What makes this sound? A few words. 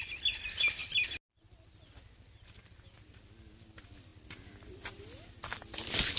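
bird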